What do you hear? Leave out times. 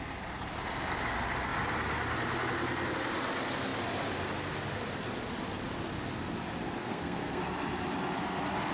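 Military diesel trucks driving past one after another on a wet road, their engines running under tyre and road noise.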